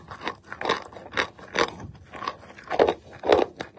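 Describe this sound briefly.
Dry chalk being bitten and chewed close to the microphone.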